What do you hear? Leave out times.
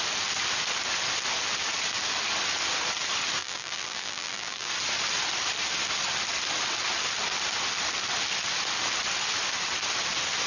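Steady rain falling on a pond's water surface: a constant even hiss sprinkled with many small drop ticks.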